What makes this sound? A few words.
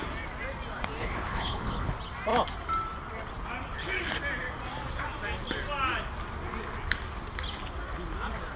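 voices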